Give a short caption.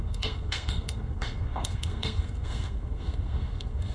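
Irregular sharp clicks and ticks, scattered and uneven, over a steady low rumble.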